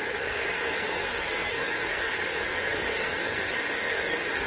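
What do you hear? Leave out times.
Milwaukee heat gun running steadily, its fan blowing a hiss of hot air with a faint whine, shrinking heat-shrink tubing onto a broken glasses arm.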